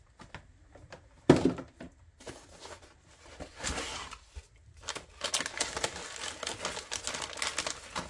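A graphics card being unpacked from its cardboard box: one sharp knock about one and a half seconds in, then a long run of rustling and crinkling of cardboard, foam and the plastic anti-static bag being handled.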